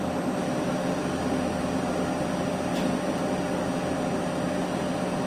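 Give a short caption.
Hitachi Seiki HT-25D CNC lathe humming steadily while powered up, its spindle and chuck stopped.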